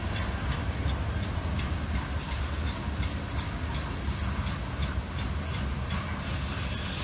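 Covered hopper cars of a CSX grain train rolling past: a steady low rumble with repeated clicks of wheels over the rail joints. A high-pitched wheel squeal comes in briefly at the start and again about six seconds in.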